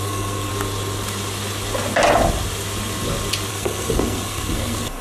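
A pot of water at the boil, with a stock cube being stirred in by a wooden spoon; the stirring is loudest about two seconds in. A steady low hum runs underneath and stops near the end.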